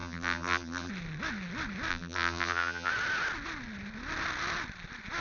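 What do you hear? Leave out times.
Team Associated RC8B 1/8-scale nitro buggy's small glow engine, heard from on board, revving up and down in a string of quick throttle blips.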